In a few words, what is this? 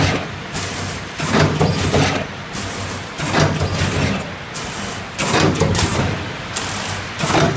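packaging machine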